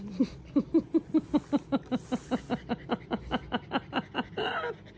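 Keeshond panting fast, about five short breaths a second, loudest about a second in and stopping shortly before the end.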